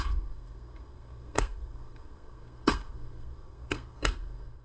Sound effects > Objects / House appliances
FOLYProp-Blue Snowball Microphone Tic Tac Container, Lift Flap, Open, Close Nicholas Judy TDC
A Tic Tac container lift flap opening and closing.